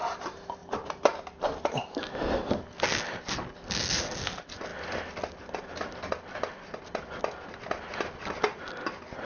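Stainless-steel motorcycle silencer being twisted and worked off its link pipe, its slip joint stuck with old exhaust sealant: irregular metal scraping, clinking and clicking of the joint and clamp, with two louder scraping rasps about two and a half and three and a half seconds in.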